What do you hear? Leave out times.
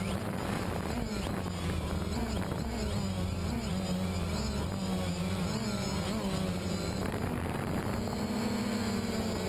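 DJI Phantom quadcopter's electric motors and propellers running in flight, heard close up from the camera on board: a loud, steady buzz whose pitch wavers up and down as the motor speeds change.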